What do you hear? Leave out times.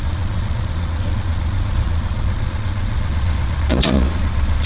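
Rear-load garbage truck's engine idling with a steady low hum while its hydraulics lower the rear cart-tipper arm.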